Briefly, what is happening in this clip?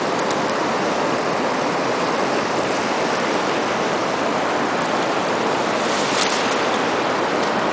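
Steady, unbroken noise of ocean surf.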